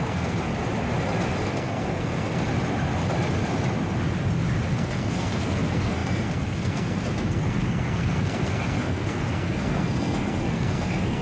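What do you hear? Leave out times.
Class 461 electric locomotive passing close by.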